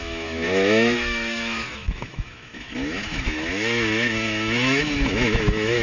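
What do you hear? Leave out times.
KTM 300 EXC's two-stroke single-cylinder engine revving up and falling back again and again while the dirt bike is ridden hard.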